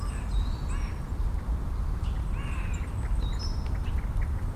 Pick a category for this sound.
Soundscapes > Other